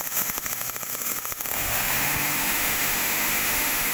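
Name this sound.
brush cutter engine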